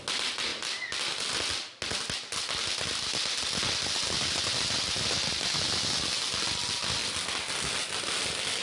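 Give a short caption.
An anar (flower-pot fountain firework) burning on the ground, a loud steady hiss of spraying sparks.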